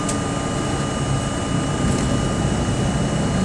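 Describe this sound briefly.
New York City subway train (C line) running through the tunnel, heard from inside the front car: a steady rumble of wheels on rails.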